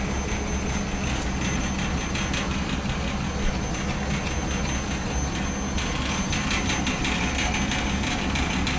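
Solidoodle 3D printer running a print: its stepper motors buzz and whir with fine rapid ticking as the print head moves, over a steady low hum. One sharp click about three and a half seconds in, and the motor chatter gets busier about five and a half seconds in.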